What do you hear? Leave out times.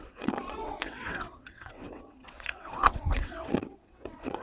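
Broken clay pot pieces being bitten and chewed close to a clip-on microphone.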